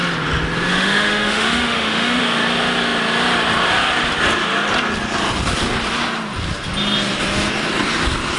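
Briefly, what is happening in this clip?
Four-wheel-drive engines revving up and down under load as the vehicles climb a soft sand dune track, the engine note rising and falling repeatedly.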